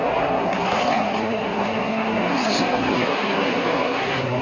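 Scrub sponge being dipped and wetted in a glass bowl of water: water sloshing and dripping, with a few short splashes.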